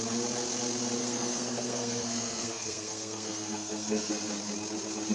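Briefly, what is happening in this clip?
A few short clicks.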